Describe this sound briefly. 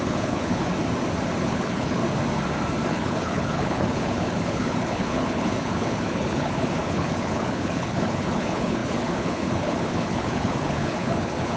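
Large bed-type milling machine running with a steady, even rushing noise, its swivel milling head travelling slowly along the machine.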